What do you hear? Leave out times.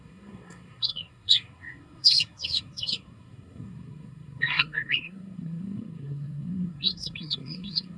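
Oriental magpie-robin (kacer) singing.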